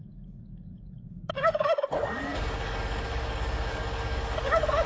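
A turkey gobbles, then a long burst of rapid gunfire starts about two seconds in and runs steadily for about four seconds before winding down. The turkey gobbles again near the end.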